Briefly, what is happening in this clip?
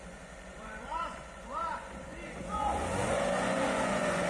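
Lada Niva's four-cylinder engine revving up and down again and again as the car churns through mud, with a few sharp knocks along the way.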